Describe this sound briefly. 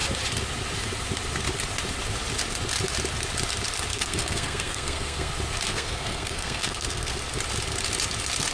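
Sliced tomatoes and onions sizzling in a frying pan while a spatula stirs them, with scattered scrapes and taps of the spatula against the pan.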